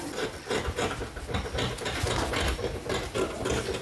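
Scissors cutting through a stiff, crinkly sheet of paper gum interfacing, with the sheet rustling as it is handled: a run of irregular snips and crackles.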